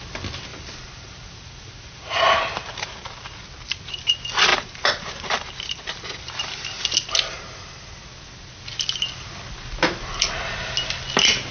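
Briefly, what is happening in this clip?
Scattered small clicks and light metallic clinks, some with a brief high ring after them.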